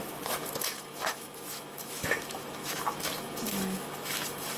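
Shredded chicken, vegetables and mayonnaise being mixed in a stainless steel bowl: soft wet squishing, with two sharp clicks a little after a second in.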